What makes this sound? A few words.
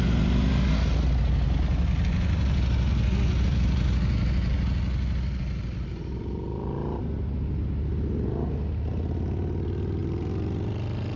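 motorcycle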